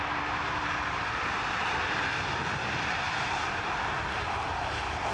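Jet engines of Blue Angels F/A-18 Hornets, a loud, steady noise from the formation flying overhead.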